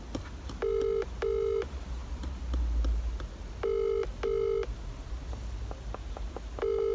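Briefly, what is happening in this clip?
British double-ring ringback tone from a phone on loudspeaker.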